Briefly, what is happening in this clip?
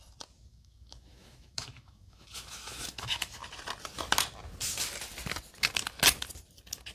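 A few light plastic clicks.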